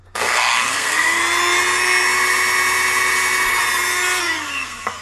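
Dremel rotary tool with a cutoff wheel switched on: its small motor spins up to a steady high-pitched whine, then winds down with falling pitch after it is switched off. There is a single click as it slows.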